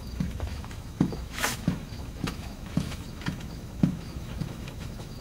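Soft footsteps and light knocks, about two a second and irregular, with one longer rustle about one and a half seconds in, over a steady background of crickets chirping.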